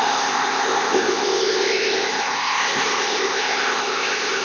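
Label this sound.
vacuum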